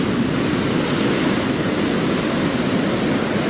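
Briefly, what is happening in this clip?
Ocean surf breaking on a sandy beach: a continuous rush of waves, swelling into louder washes of hiss several times as each wave breaks and runs up.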